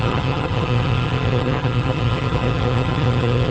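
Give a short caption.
Simson S51 moped's stock 50 cc single-cylinder two-stroke engine, running through a welded twin header and two exhausts, held flat out at about 65 km/h, with wind on the microphone.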